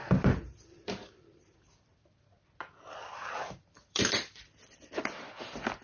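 A shrink-wrapped cardboard box set down on a plastic cutting mat with a few sharp knocks. After a short pause, the plastic film rustles and crinkles as a hand slides and turns the box.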